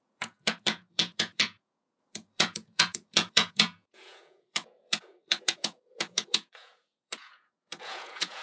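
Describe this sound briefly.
Small magnetic balls clicking and snapping together in quick runs of sharp clicks with short pauses between, as they are placed one by one into a build.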